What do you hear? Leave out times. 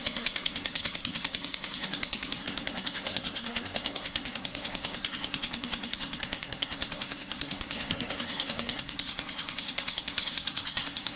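Petter stationary diesel engine running steadily on pure jatropha oil, its even, rapid firing beat unchanged throughout.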